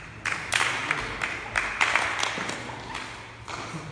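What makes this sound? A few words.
taps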